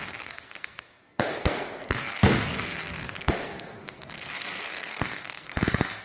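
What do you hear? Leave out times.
Three Stinger American Soldier 25-shot 500-gram fireworks cakes firing together.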